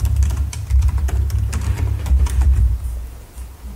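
Typing on a computer keyboard: a quick run of irregular keystrokes that stops about three seconds in.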